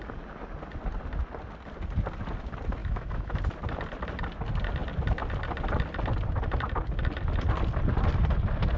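Mountain bike descending a rough downhill trail: tyres rolling over dirt and rocks with the bike clattering and rattling, over a low rumble. It grows louder as the run picks up speed.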